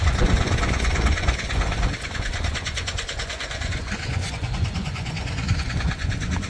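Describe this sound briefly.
Wind rumbling on the microphone, with a fast, faint, even ticking higher up.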